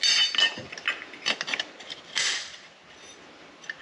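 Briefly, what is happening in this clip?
Metal bracket and battery cutoff switch being handled and fitted together by hand.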